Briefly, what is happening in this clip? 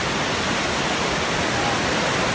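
Rushing whitewater of the Parvati River, a mountain river in spate tumbling over boulders, as a steady dense rush.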